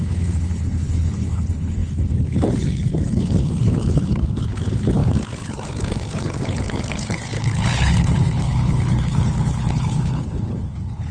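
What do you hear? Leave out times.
A light aircraft's piston engine is started.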